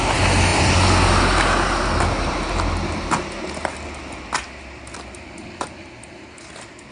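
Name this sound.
car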